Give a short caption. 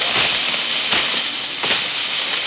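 Sugarcane being cut by hand with a machete: a steady rustling hiss of dry cane leaves and straw, with a few sharp chops.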